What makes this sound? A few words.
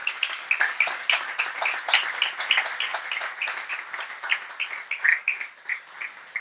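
applause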